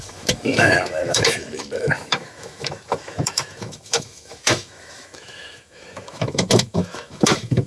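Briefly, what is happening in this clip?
Knocking, scraping and clicking of a truck's large air-cleaner housing being handled and worked back into place on an old Mack truck.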